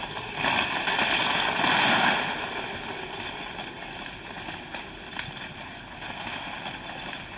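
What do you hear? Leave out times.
Rainforest ambience of insects droning steadily in many high tones.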